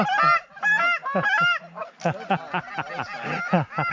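Goose calls blown by several hunters, rapid overlapping honks and clucks imitating Canada geese to draw in a flock.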